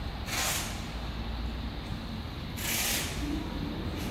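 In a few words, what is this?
hiss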